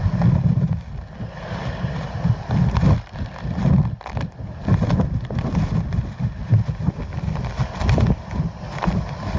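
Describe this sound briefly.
Hurricane-force wind gusting and buffeting the microphone: a heavy, deep rumble that swells and drops from gust to gust.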